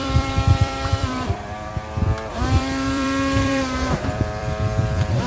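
Small electric motor of a homemade model boat whirring steadily, its pitch sagging and climbing back three times, over a low uneven rumble.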